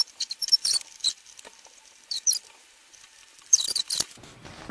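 Pencil scratching on paper in quick short squiggly strokes, in three spells: about a second in, mid-way, and around four seconds in.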